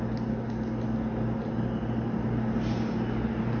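Steady low room hum with a few faint clicks of TI-89 Titanium calculator keys being pressed with the thumbs.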